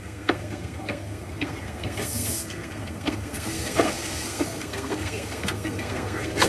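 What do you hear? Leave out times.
Hunslet 4-6-0 narrow-gauge steam locomotive running slowly past along a platform: a steady low rumble with scattered clicks of wheels and motion.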